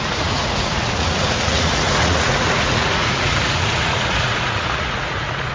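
City traffic driving on a wet, slushy street: tyres hissing and splashing through melting snow. The hiss swells about one and a half seconds in as a vehicle passes, then eases toward the end.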